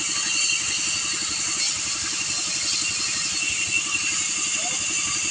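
Bandsaw running steadily with a fast, even pulsing as its blade cuts through a block of pallet wood.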